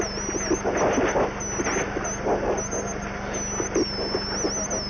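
Rally car driven hard on a gravel stage, heard from inside the cabin: the engine and drivetrain running at high revs with a high whine that rises and falls with the revs, over constant road and tyre noise.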